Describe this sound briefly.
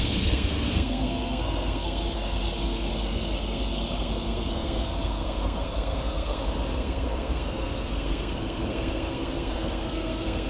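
Freight trains passing: diesel locomotives and tank cars rolling by, a loud, steady noise.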